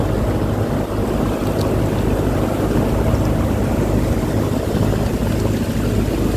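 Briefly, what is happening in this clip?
Boat engine running steadily at low speed, a constant low drone, with water washing along the hull and wind on the microphone.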